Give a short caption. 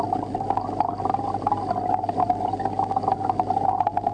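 Aquarium equipment running: a steady low hum under a continuous, fluttering burble of moving water.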